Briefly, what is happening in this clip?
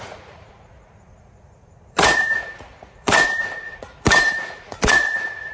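Sig Sauer P365 X Macro 9mm pistol fired in a string of about thirteen shots.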